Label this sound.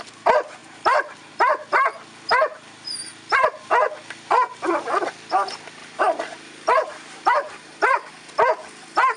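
dog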